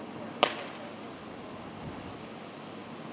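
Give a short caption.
A road flare being struck alight.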